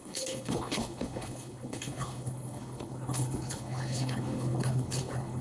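Eating at a table: scattered small clicks of a fork on a plate and crisp bites into wax apples (bell fruit), with a low steady hum coming up about two seconds in.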